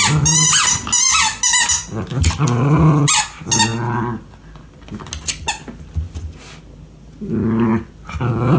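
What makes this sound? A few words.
dog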